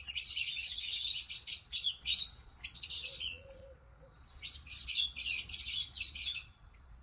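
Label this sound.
bird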